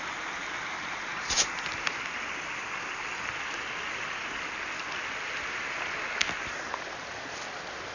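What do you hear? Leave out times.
Steady rushing of water from a small creek waterfall.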